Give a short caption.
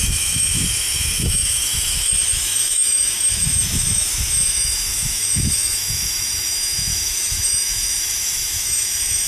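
Small electric air pump running steadily as it inflates an inflatable SUP board through the board's valve: a high whine over the hiss of rushing air.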